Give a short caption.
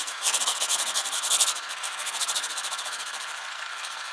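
Seismograph stylus scratching across recording paper as it draws a trace.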